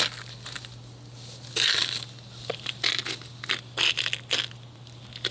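Footsteps crunching on a thin layer of snow on wooden deck boards: a handful of short, irregular crunches, the loudest about one and a half seconds in, over a steady low hum.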